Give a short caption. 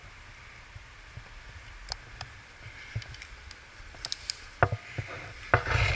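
Close scuffs, taps and knocks of a climber's hands, shoes and gear against rock, picked up by a body-mounted camera.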